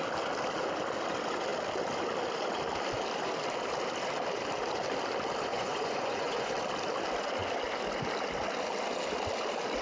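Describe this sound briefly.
Shallow stream water spilling over a low rock ledge close to the microphone: a steady rush and splash of running water.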